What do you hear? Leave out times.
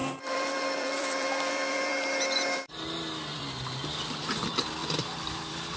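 Engine hum in three spliced pieces during a boat retrieval at a slipway. The first two pieces hold a steady pitch. In the last piece the pitch dips and rises, with a few clicks, as a boat on its trailer is hauled out of the water.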